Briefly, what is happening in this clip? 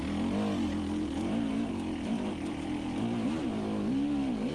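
Husqvarna TE300i two-stroke enduro engine pulling hard up a steep, rocky hill climb, the throttle opening and closing over and over.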